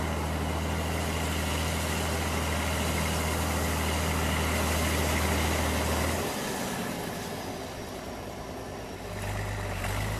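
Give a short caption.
Diesel farm tractor on cage wheels puddling a flooded rice paddy, its engine running with a steady low drone that grows louder as it approaches.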